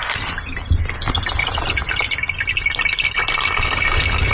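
Water dripping and trickling from a hanging gravity-filter bag's hose into a container below, flowing now that the bag is hung high enough. A thin steady ring runs through the middle and stops shortly before the end.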